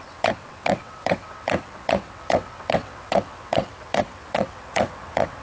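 Drumstick buzz strokes on a practice pad: short, compressed multiple-bounce 'crushes' played with the left hand as steady eighth notes, about two and a half a second.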